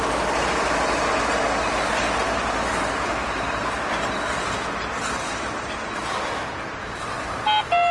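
Double-stack container well cars of a freight train rolling past close by: a steady rumble and clatter of steel wheels on rail that slowly fades. Near the end a loud pitched tone sounds three times in quick succession.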